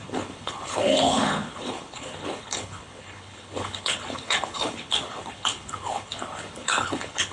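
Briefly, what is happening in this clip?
Crunchy chewing and biting of bhujia, the crisp fried gram-flour noodle snack: many short, irregular crunches.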